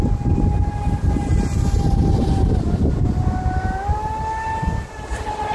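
Radio-controlled speed boat's motor whining from far out on the water, holding a steady pitch, dipping briefly about halfway, then climbing again as the throttle changes. Low wind rumble on the microphone runs underneath.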